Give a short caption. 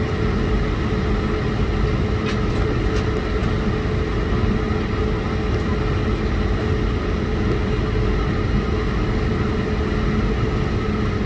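Steady airliner cabin hum while the plane waits on the ground: an even rumble of air-conditioning and engine noise with a constant mid-pitched tone running through it.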